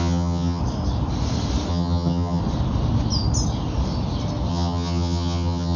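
Outdoor background noise: a steady low rumble, with a short bird chirp about three seconds in.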